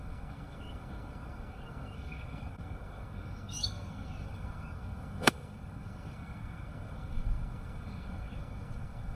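A golf club striking a ball: one sharp, clean crack about halfway through, with steady wind rumble on the microphone and a few brief bird chirps shortly before the strike.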